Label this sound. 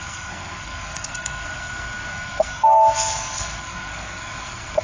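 computer mouse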